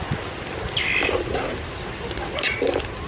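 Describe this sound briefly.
Small birds chirping, a few short falling chirps. Several sharp clinks sound between them, from a metal ladle knocking the aluminium pot as coconut milk is stirred.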